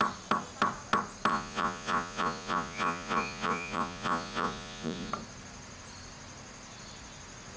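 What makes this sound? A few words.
hammer and torch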